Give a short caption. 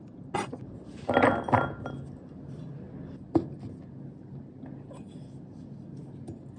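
A kitchen knife slicing peeled garlic cloves on a wooden chopping board: a run of sharp, irregular taps as the blade goes through the clove and strikes the board. Later come two brief, louder scraping bursts.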